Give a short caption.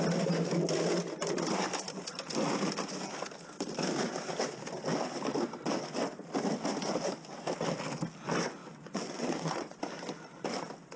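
Handling of scrap.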